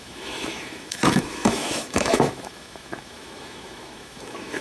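Cardboard trading-card boxes being handled: a few short light knocks and rustles between about one and two and a half seconds in, then quiet.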